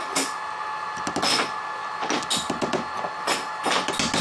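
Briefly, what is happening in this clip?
A hammer tapping wooden wedges to lock an aluminum plate into a plywood fixture, in single strikes and quick runs of taps.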